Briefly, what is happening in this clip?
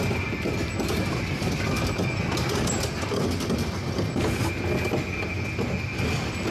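Small ride-on visitor train rolling along its track: a steady rumble with irregular sharp clacks from the wheels and a steady high whine.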